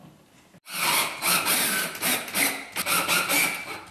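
Cordless drill boring a hole into a wall, coming in suddenly about a second in and grinding in rapid, uneven surges.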